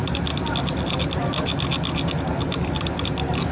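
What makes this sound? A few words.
tweezers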